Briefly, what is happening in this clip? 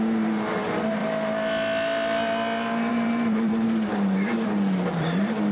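Škoda Felicia Kit Car's four-cylinder rally engine heard from inside the cockpit at full throttle, revs held high with short dips at each upshift.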